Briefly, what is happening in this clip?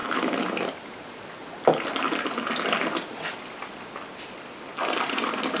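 A person tasting whisky, swishing it around the mouth and breathing through it.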